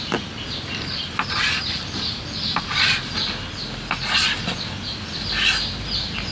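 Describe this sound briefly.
Irregular sharp knocks and taps of hands and dough on a floured wooden board as the dough is rolled, cut and pressed. Under them runs a near-continuous chatter of rapid high bird chirps.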